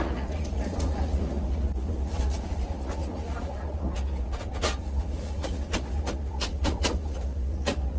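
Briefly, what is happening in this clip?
Rattan strands of a rattan chair frame being cut, snapped and pulled apart.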